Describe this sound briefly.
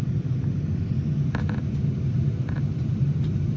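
Steady low rumble of airflow and engines heard inside the cabin of a Boeing 787-9 airliner in flight.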